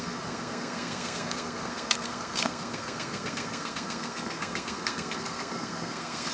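Kubota BX1850 compact tractor's three-cylinder diesel engine running steadily, with two sharp clicks about half a second apart a little before the middle.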